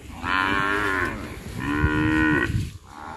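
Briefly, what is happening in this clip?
A heifer mooing over and over.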